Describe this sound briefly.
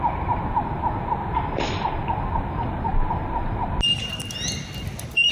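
Bush ambience.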